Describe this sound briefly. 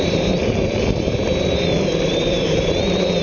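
DJI F550 hexacopter's six motors and propellers whining steadily with a wavering pitch, over rough wind buffeting on the onboard camera's microphone.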